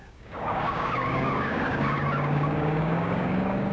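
Traffic of late-1940s cars waiting at an intersection, engines running and revving, starting about half a second in after a brief lull. One engine note rises slowly in pitch near the end.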